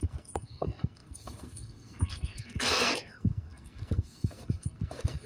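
Slow, uneven footsteps of a man walking with a bad back, scuffing over dirt and gravelly asphalt, with a short heavy exhale about two and a half seconds in.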